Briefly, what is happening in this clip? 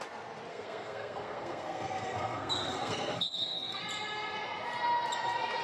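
A handball bouncing and knocking on a wooden sports-hall floor during play, with players and spectators calling out, echoing in a large hall.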